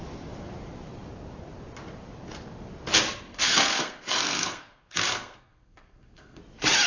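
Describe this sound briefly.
Cordless impact driver driving screws through a plywood crosscut-sled fence into its base, in three runs of short bursts with quiet pauses between.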